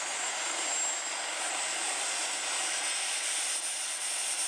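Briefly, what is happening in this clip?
Airbus H225M helicopter's twin turboshaft engines running and its main rotor spinning up: a steady, loud rush of noise with a high turbine whine that slowly rises in pitch.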